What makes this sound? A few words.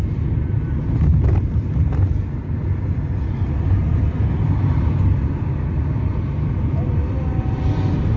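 car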